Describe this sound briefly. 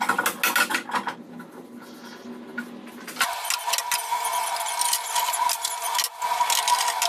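Steel bar clamps being handled on a glued-up pallet-wood panel: repeated metallic clicks, clanks and rattles as the clamp jaws slide and the screws are turned.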